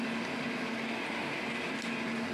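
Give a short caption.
Steady hum of a running electric motor and machine drive.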